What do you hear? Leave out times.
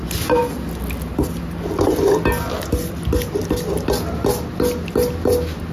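A spoon knocking and scraping against a cooking pan as kofta curry is scraped out of it onto rice: scattered sharp clinks with a short ring.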